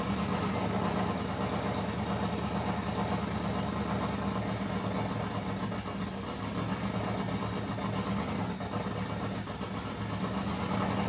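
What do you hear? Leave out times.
Turbocharged 5.0-litre small-block Ford V8 running loud through an open downpipe with no exhaust, just after its first start on newly installed, untuned fuel injection. It keeps running only while fed throttle, and the sound sags briefly a few times; the owner thinks it may be getting too much fuel.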